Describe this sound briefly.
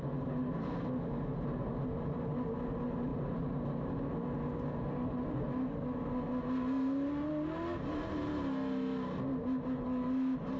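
Race car's engine heard from inside the car, running at a steady low pitch.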